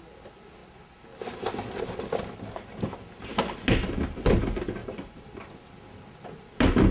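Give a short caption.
Two people scuffling: shuffling and rustling of clothes and feet.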